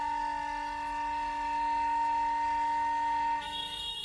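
Diesel locomotive horn giving one long, steady blast as the passenger train departs, cutting off about three and a half seconds in and followed by a fainter, higher horn tone near the end.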